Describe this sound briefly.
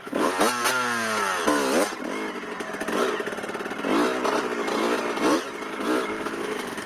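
Dirt bike engine being ridden, its revs rising and falling repeatedly with the throttle.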